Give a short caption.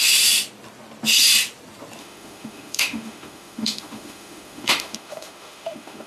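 Plastic cola bottle twisted open, its carbonation hissing out in two short bursts.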